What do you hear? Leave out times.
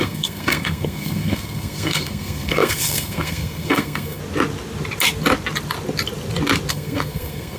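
Close-miked chewing and crunching of crispy breaded fried pork chop: irregular small crisp crunches and mouth sounds.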